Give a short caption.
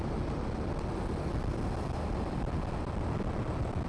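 Steady road noise from a motorbike under way in city traffic: wind rushing over the microphone, the engine, and scooters and other vehicles around it.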